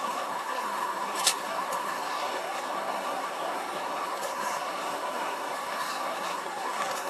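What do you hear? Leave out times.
A steady mechanical hum, with faint scraping ticks of a small carving chisel paring wood from the background of a relief carving on a gunstock.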